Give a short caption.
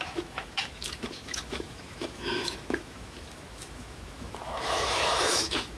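Close-miked eating: crunchy chewing and biting with many sharp clicks, and two longer slurps of cold broth.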